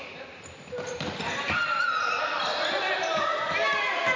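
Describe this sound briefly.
Group of people running and dodging on a sports hall floor: a scatter of quick footfalls and thuds mixed with shouting and excited voices, echoing in the large gym.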